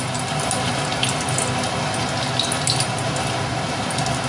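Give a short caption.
Cooking oil spooned into a hot kadai: small drips and crackles over a steady low hiss.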